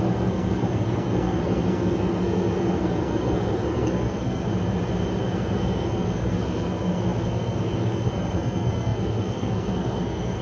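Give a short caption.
A large diesel generator engine running steadily, a loud constant mechanical din with a steady high-pitched whine over it.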